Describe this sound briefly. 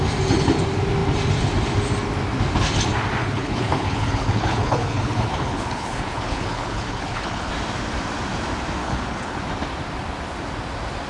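Enshū Railway electric train pulling out of the station, its motor whine rising steadily in pitch as it gathers speed, with wheels clicking over rail joints.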